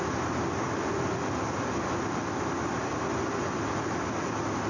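Steady rumble of an Airbus A320's engines and airflow heard from inside the passenger cabin, with a faint steady hum over it.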